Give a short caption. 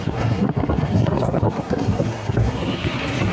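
Honda Unicorn single-cylinder motorcycle running while ridden over a potholed dirt road, with wind buffeting the microphone. Irregular knocks and rattles come from the jolts over the bumps.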